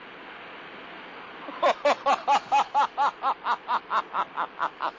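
A man bursts into laughter about two seconds in: a quick run of 'ha-ha-ha' pulses, about four a second, loud at first and slowly tapering. Under it runs a steady rushing hiss.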